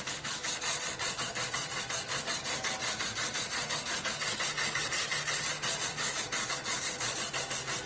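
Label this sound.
wire brush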